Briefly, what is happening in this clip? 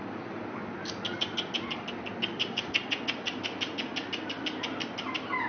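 Shih Tzu puppies yipping.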